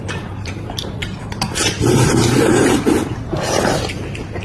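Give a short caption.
Noodles being slurped and chewed, with chopsticks clicking against plates. Several long slurps stand out.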